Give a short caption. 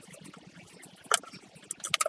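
Plywood panels of a flat-pack dog house knocking and clicking against each other as they are slotted together, a scatter of irregular sharp taps and clicks.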